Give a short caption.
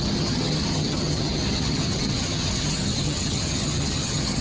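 Thunderstorm.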